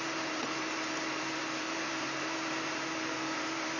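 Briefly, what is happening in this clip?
Doosan DX225LC excavator's diesel engine and hydraulic system running steadily under load, powering an SW1100 Super Wedge hydraulic splitter as it drives its wedge into a drilled hole to split rock: a dense, even machine noise with a steady hum.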